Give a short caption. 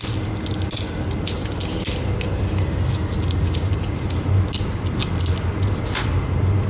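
Fresh pandan and red bamboo leaves being bent and knotted by hand on a plastic cutting board: scattered sharp clicks and crackles of the leaves.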